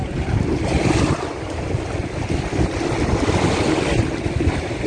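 Wind buffeting the microphone in uneven gusts, over small waves washing onto a sandy shore.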